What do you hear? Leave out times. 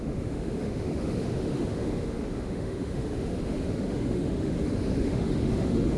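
Surf breaking and washing up a sandy beach, overlaid by wind rumbling on the microphone.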